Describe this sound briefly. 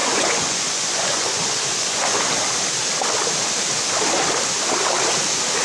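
Shallow creek water babbling over rocks in a riffle.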